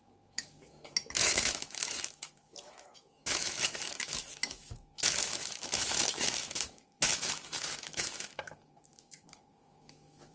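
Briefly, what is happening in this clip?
Close-up eating sounds.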